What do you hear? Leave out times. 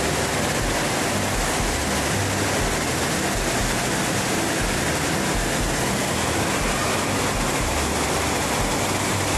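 Steady, even rushing noise with no distinct events.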